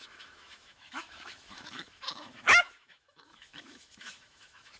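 A puppy gives one sharp, loud bark about halfway through, amid quieter scattered noises of puppies playing.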